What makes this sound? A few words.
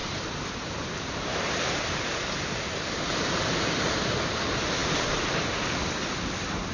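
ocean waves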